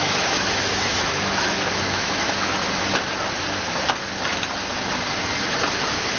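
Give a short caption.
Steady rush of water running into a flooded cellar.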